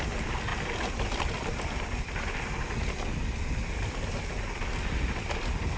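Wind buffeting the microphone over the crunch of knobby tyres rolling on a dirt trail, with short clicks and rattles from a Specialized Stumpjumper mountain bike being ridden over the bumps.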